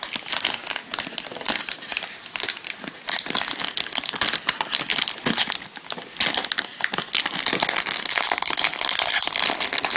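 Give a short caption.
Foil wrapper of a Gym Heroes Pokémon booster pack crinkling and tearing as it is worked open by hand, in a long run of irregular crackles.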